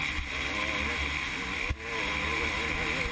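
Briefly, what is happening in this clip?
Dirt bike engine running hard at racing speed, its pitch rising and falling with the throttle.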